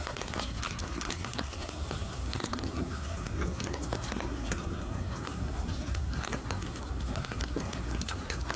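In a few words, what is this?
rain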